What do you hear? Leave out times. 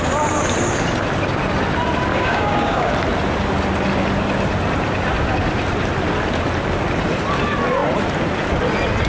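Footsteps of a large field of marathon runners on the road, mixed with scattered voices of runners and spectators, as steady street noise.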